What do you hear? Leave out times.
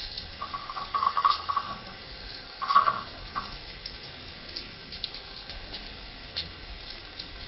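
A European hedgehog eating dry kitten kibble from a dish: small crunching and smacking ticks.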